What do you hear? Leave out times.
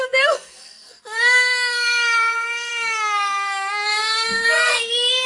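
A toddler crying: a short wavering sob.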